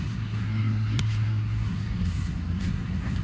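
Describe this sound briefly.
Small wood fire crackling in a metal fire pit, with scattered sharp pops, over a steady low motor hum.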